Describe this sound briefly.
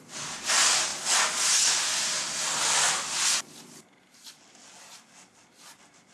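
Rubbing and scraping sounds.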